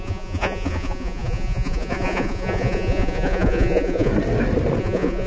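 Merlo telehandler working close by: a low engine hum under irregular clattering and crunching over gravel.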